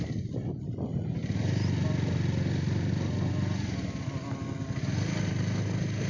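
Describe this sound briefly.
Motorcycle engine running steadily while riding along a road.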